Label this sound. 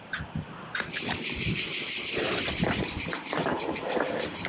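cicada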